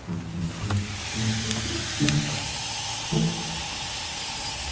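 Small potatoes sautéing in a skillet, sizzling with a few sharp pops; the hiss builds about a second in and then holds steady.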